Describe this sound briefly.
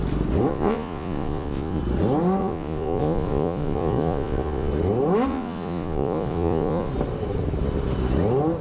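Benelli motorcycle engine running at low speed.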